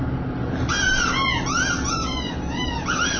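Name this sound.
squeaky toy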